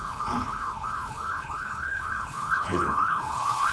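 Emergency-vehicle siren in a quick yelp, its pitch swinging up and down about three times a second.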